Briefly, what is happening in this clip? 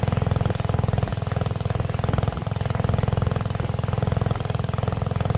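Boat engine running steadily at cruising speed, a constant low drone with a few steady higher tones and no change in pitch.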